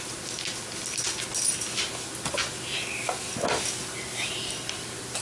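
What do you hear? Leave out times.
Small clicks and taps of makeup items being handled.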